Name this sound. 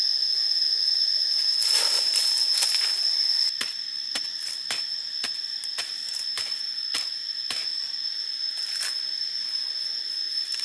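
insects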